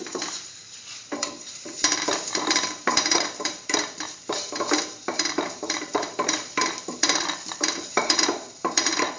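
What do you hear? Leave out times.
A spatula scraping and tapping against a stainless steel pan as pieces of ginger are stirred in hot oil, over a light sizzle.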